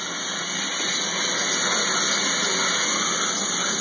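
Water spraying steadily from a handheld bath sprayer onto a wet dog's coat.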